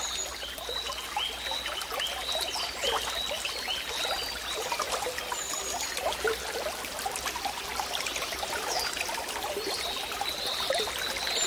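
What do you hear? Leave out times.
Trickling, dripping water with many small clicks and frequent short, high chirping calls, fading in gradually from silence and growing louder throughout.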